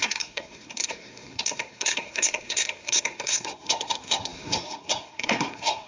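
Socket ratchet clicking in runs as a 24 mm socket backs out the press bolt of a front crankshaft seal installer tool.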